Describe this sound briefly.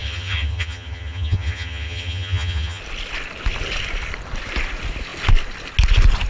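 Seawater sloshing and splashing against a surfboard, close to a board-mounted camera, with frequent sharp slaps of water at irregular intervals over a steady hiss.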